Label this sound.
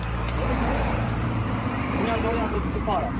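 van engine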